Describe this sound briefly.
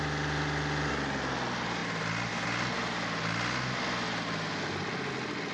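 Fiat Al-Ghazi tractor's diesel engine running while the tractor drives.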